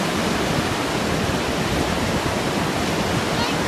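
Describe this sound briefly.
Ocean surf breaking on a sandy beach, a steady wash of waves, with wind on the phone's microphone.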